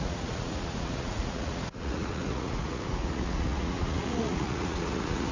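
Rushing water of a shallow rocky stream cascading over boulders: a steady, even rush of noise that briefly cuts out about one and a half seconds in.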